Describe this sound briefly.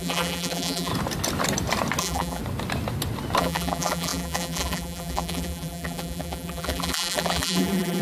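Small handling clicks and rustles of paracord and tools.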